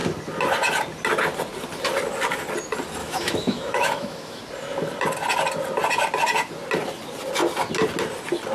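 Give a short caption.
Painting knife scraping and tapping through oil paint as it is mixed on a palette and spread onto a board: short, irregular scrapes with sharp clicks.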